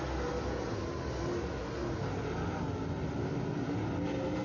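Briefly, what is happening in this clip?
Dirt Super Late Model race cars running laps on a dirt oval.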